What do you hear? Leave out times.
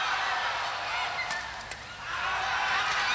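Large crowd cheering and shouting, many high voices at once, in two surges with a brief lull in between.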